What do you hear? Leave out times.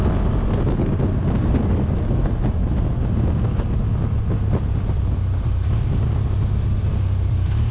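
KTM 1290 Super Duke R's V-twin engine running on a gentle warm-up lap of a race circuit, heard from on board over a heavy low rumble.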